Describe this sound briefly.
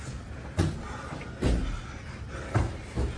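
Grapplers in gis moving on a jiu-jitsu mat.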